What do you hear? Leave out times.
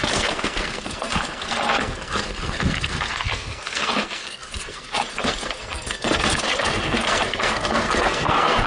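Mountain bike clattering down a rough, rocky trail.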